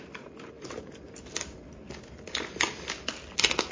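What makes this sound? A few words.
handbag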